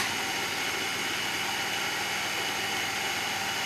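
Small electric food processor switched on, its motor running steadily as the blade grinds soaked moong dal with spices and a little water into a coarse paste. The motor starts suddenly a fraction of a second in.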